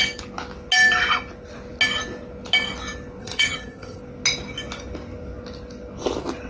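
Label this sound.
cutlery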